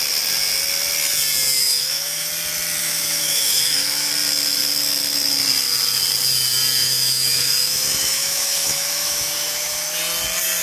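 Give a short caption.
Angle grinder with a cutting disc running through copper pipe.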